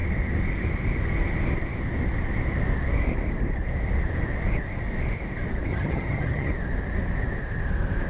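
Wind rushing and buffeting the microphone on a Yamaha FZS V3 motorcycle riding at road speed, over the steady noise of its 149 cc single-cylinder engine and tyres. A steady high whine runs with it, dipping slightly near the end.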